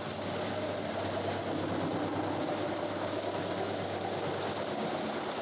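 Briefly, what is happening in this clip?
Drum wood chipper running and chipping logs.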